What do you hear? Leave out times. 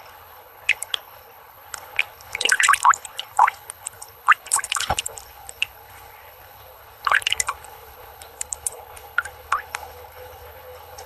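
Two pens writing at the same time on paper taped over cardboard: irregular clusters of short scratchy strokes and taps, with a faint steady hum underneath.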